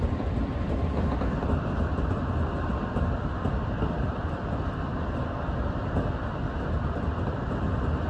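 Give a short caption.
Electric train running along the track, heard from inside the leading car: a steady rumble of wheels and running gear.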